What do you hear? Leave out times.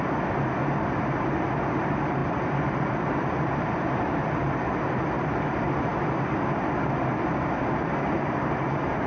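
Steady jet airliner cabin noise in flight: an even rush of engines and airflow with a low hum underneath, unchanging throughout.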